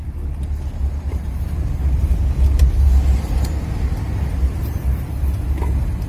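Low, steady rumble of a car driving, heard from inside the cabin, swelling a little louder a couple of seconds in.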